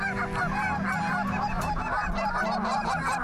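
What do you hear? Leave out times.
A large flock of Canada geese honking in flight, many calls overlapping into a continuous chorus.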